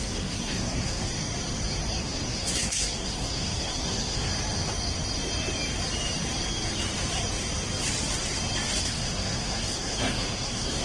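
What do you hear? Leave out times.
Steady insect chorus: several constant high-pitched chirring tones over a low background hiss.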